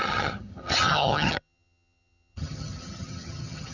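A person's voice, without words that can be made out, that cuts off abruptly about one and a half seconds in. After a second of dead silence, a steady low hum with hiss sets in.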